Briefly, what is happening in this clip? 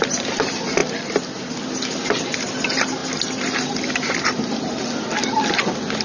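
A hand kneading raw chicken pieces in a wet yogurt-and-spice marinade in a steel bowl: faint, irregular squelches and small clicks.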